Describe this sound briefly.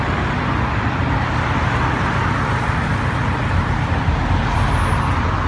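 Steady engine noise: a low rumble with a hiss over it, unbroken throughout.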